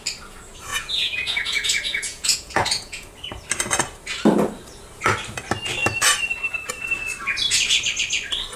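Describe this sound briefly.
A knife cutting through soft baked börek and repeatedly clicking and scraping against the glass pie dish, in many irregular sharp taps. Birds chirp now and then in the background.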